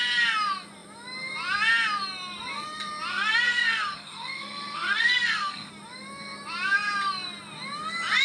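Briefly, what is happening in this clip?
Domestic cats yowling in a territorial standoff before a fight.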